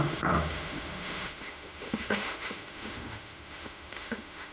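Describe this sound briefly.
Eating rice and egg curry by hand: fingers mixing rice in the curry and chewing with small wet mouth sounds, faint.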